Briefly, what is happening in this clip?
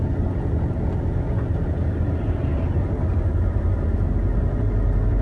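Car engine and road rumble heard from inside the cabin while driving slowly.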